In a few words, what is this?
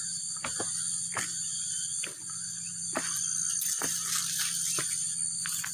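footsteps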